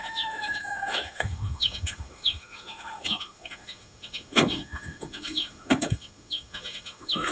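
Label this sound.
rooster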